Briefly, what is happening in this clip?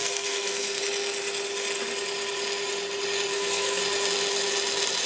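Electric power tool running steadily against wood.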